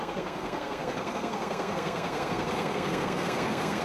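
Bavarian S 3/6 four-cylinder compound steam locomotive approaching with its train, its exhaust and running noise growing steadily louder as it draws near.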